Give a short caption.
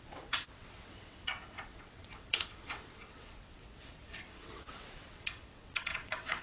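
Scattered small, sharp clicks and taps from a hex key turning the clamp screw of a 3-button handlebar switch being fitted to the bar.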